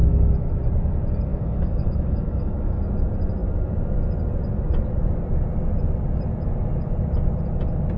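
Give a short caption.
Volvo FH 460 truck's 13-litre straight-six diesel engine running, with tyre and road noise, heard from inside the cab as the truck slows. A few sharp clicks come through at scattered moments.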